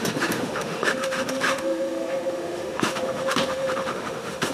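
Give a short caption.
Oil pastel stick scratching across stretched canvas in short, irregular strokes.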